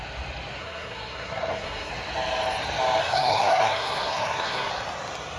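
Sound-equipped HO scale Amtrak diesel locomotive model blowing its horn as it nears a grade crossing: a few short blasts and then a longer one. Under the horn is the running noise of the model train on the track, which swells as the train passes close by.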